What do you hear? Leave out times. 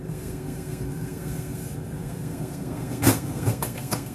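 ČD InterPanter electric multiple unit heard from inside, by the door, slowing to a stop at a station: a steady low rumble with a faint high whine that falls slightly.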